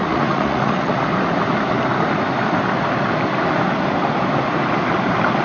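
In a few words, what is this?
stream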